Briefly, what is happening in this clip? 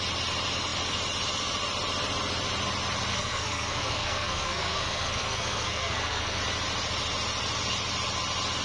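Homemade band sawmill running steadily, its band blade sawing along a long mahogany log with a constant machine drone and no pauses.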